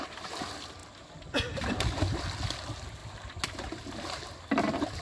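Carp thrashing and splashing in shallow water, with several sudden sharp splashes over a rough wash of moving water.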